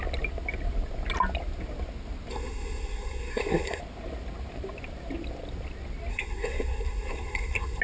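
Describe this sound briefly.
Muffled underwater sloshing and gurgling heard by a submerged action camera.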